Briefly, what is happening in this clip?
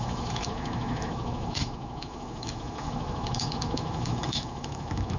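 Small plastic building bricks being handled and pressed together, giving sharp clicks and light rattles at irregular intervals, with a handful of louder snaps as pieces lock into place.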